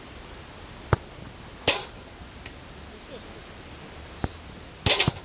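A football being kicked and struck during shooting practice on an artificial-turf pitch: a few sharp knocks at irregular intervals, the loudest about a second in, with a louder rasping cluster a little after five seconds.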